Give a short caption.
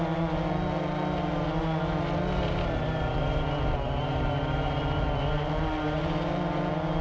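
AirDog quadcopter's electric motors and propellers, heard close up from the GoPro it carries: a loud, steady, pitched hum with several layers.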